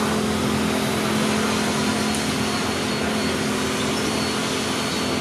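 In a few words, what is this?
engine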